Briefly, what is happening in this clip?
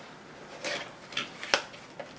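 Small cardboard CPU retail box being opened by hand.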